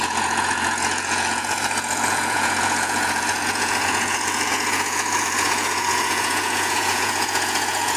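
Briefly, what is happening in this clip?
Massey Ferguson 9500 tractor engine running steadily under load while it drives a 2-metre rotavator through wet paddy mud.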